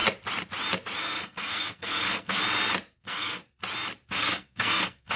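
Cordless drill with a twist bit run in about a dozen short trigger bursts, the motor spinning up each time, as the bit grinds into the steel pin of a bicycle chain link. The drilling takes the peened lip off the pin head so the pin can be pushed out.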